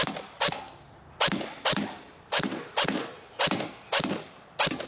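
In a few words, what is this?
airsoft rifle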